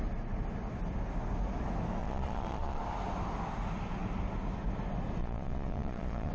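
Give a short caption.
Steady wind and road noise of a Ford Expedition driving at highway speed, picked up by a camera mounted outside on the windshield: an even rumble and rush with no breaks.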